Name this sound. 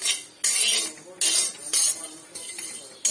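spatula in wok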